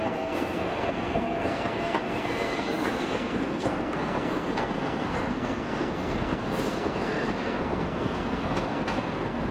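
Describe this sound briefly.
R142A subway train pulling out of the station.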